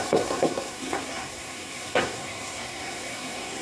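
Wooden spoon scraping and knocking against the side of an aluminium pot as potatoes are stirred through frying masala, over a low, steady sizzle. The strokes come several times in the first second and once more a little past two seconds.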